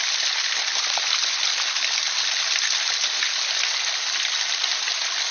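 Water running steadily in a small woodland creek, an even rushing hiss.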